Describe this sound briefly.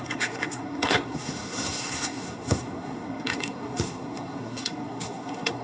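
Chef's knife knocking on a plastic cutting board as vegetables are cleared and a green bell pepper is cut.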